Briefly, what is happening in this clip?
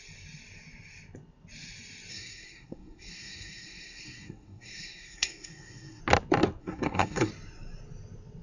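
Relighting a briar pipe: a lighter clicks.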